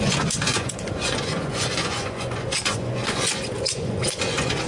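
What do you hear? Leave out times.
Hiking boots crunching and scuffing on loose gravel, a run of irregular crunches and small clicks.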